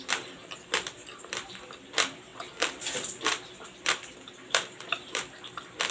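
Raw, uncooked white Dinurado rice grains crunched between the teeth close to the microphone: a run of sharp, irregular crunches, about one or two a second.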